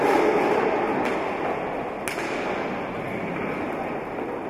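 Roller hockey play in a sports hall: a steady wash of crowd noise and skates rolling on the wooden floor, swelling about half a second in. Two sharp clacks of stick and ball ring out, a faint one around the middle and a louder one just before the end.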